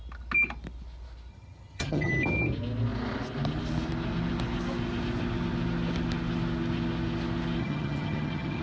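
Microwave oven beeping as its start button is pressed: one short beep, then clicks and two more beeps about one and a half seconds in. The oven then starts heating and runs with a steady hum.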